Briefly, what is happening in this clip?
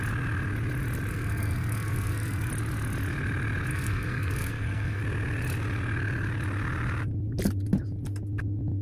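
Cordless water flosser running in its softest mode, a steady motor-pump whine with water spraying and splashing in the mouth.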